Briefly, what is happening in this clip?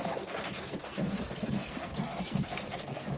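Hail and rain pelting a car's roof and windscreen, heard from inside the cabin as a dense, continuous clatter of impacts.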